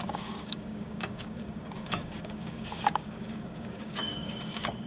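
Scattered metallic clicks and knocks of wrenches and engine parts as the slack serpentine belt is worked off the alternator pulley, with one ringing metal clink about four seconds in.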